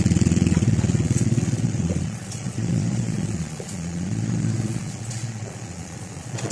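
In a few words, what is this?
motorcycle engine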